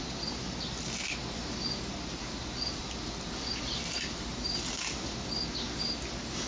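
A cat biting and chewing kernels off a cob of corn, giving a few crisp crunches. Behind it a cricket chirps steadily, short high chirps about once a second.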